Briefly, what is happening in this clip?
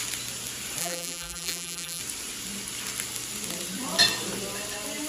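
Steady sizzling of food cooking on a small tabletop grill plate, with a few light clicks.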